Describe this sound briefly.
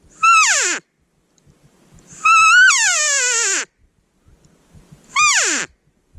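Elk cow calls.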